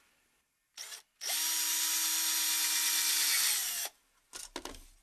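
Cordless drill boring a small corner relief hole, about 1/8 inch, through aluminium sheet. A short blip of the trigger comes about a second in, then the drill runs steadily for about two and a half seconds and winds down. A few light knocks follow near the end.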